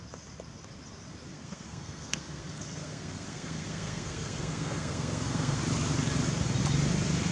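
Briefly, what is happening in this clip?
Vehicle noise, a low rumble that grows steadily louder across the stretch.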